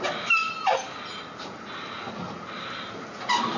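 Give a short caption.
Mobile crane's engine running steadily as it holds a lifted pandanus palm on its boom, with a few short squeals and clicks.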